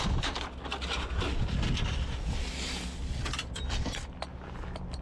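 Irregular light clicks and knocks from vinyl siding pieces being handled and shifted against each other, with a soft hiss partway through.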